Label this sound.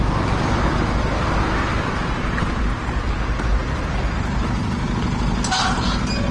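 road traffic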